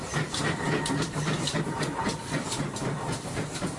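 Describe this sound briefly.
Great Western steam tank locomotives working trains past, with rhythmic exhaust beats and wheels clattering over the rail joints.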